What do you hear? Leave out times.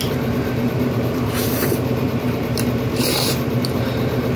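Crab leg shells being cracked, snapped and picked apart by hand, with a plastic utensil prying out the meat: a scatter of short, sharp cracks and clicks. A steady low hum runs underneath.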